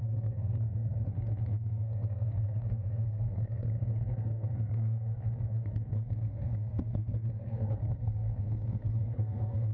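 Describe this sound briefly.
City traffic on a wet street, heard from a bicycle's handlebar camera: a loud, steady low rumble of buses and taxis.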